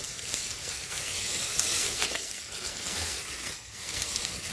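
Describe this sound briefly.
Leaves and branches rustling and scraping close to the microphone as someone pushes through dense brush.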